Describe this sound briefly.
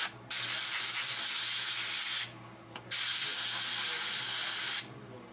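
Dental air syringe hissing in four bursts of compressed air.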